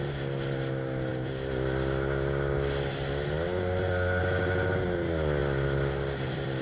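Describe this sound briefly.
Yamaha R15's single-cylinder engine through an Akrapovic aftermarket exhaust, ridden at speed.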